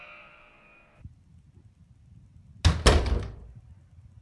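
A censor bleep tone tails off and stops about a second in. About three seconds in, a door shuts with a heavy thud, two knocks in quick succession.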